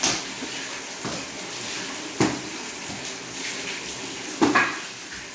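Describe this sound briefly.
Wet cleaning of a tiled floor with a long-handled tool: a steady watery wash with frequent sharp knocks and clacks.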